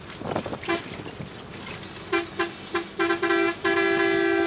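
Vehicle horn honking: a string of short toots, then one longer blast lasting about a second, over the steady noise of a vehicle on the move.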